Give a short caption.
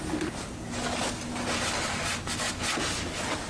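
Handling noises while working with an eyeshadow palette.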